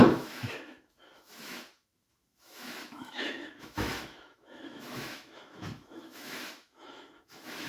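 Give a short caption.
Hand brush sweeping sawdust off freshly sanded wooden floorboards.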